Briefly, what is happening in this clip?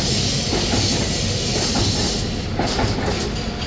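Flywheel-driven mechanical power press punching slots in galvanized steel sheet as its rollers feed the sheet through: a fast, continuous run of metal strikes over the machine's steady hum.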